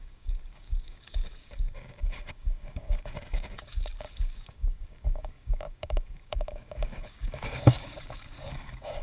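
A hooked sea bass being reeled in on a spinning reel, with a steady low knocking about three times a second and the fish splashing at the surface. A loud splash comes about seven and a half seconds in as the bass is brought to the landing net.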